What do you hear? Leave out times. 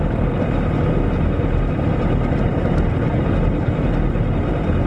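Motorcycle engine idling steadily, with other bikes running nearby.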